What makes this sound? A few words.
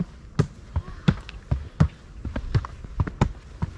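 footsteps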